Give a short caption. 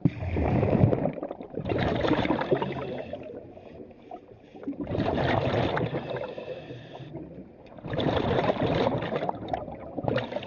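Scuba diver's breathing heard underwater.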